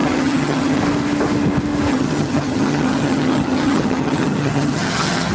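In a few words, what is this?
outboard motor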